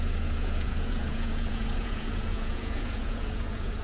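A motor vehicle's engine running at idle: a steady low hum with a faint steady tone that fades about three seconds in.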